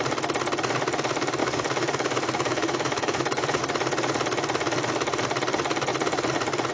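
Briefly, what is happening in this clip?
Electric sewing machine running steadily at speed, the needle stitching coils of fabric-wrapped cord together into a rope bowl.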